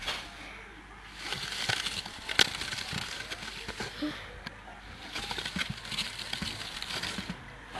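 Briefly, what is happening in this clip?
Bursts of rustling, crackling noise with sharp clicks, sounding like handling noise on the microphone.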